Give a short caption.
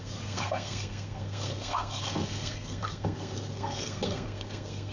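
Fingers handling and turning a small plastic toy car: soft rubbing with scattered light clicks and taps.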